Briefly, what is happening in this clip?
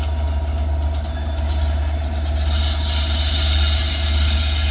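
Diesel locomotive hauling an express train on its approach: a steady low engine drone.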